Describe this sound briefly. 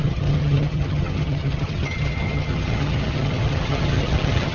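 Inside a moving car on a wet road in rain: a steady low rumble of engine and tyres, with the hiss of wet tyres and rain on the windscreen.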